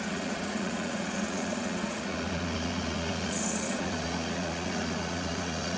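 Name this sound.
excavator engine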